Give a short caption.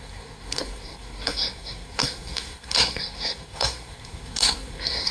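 Irregular sharp clicks and snaps, about eight of them, from hands handling something soft close to the microphone, with faint hiss between them.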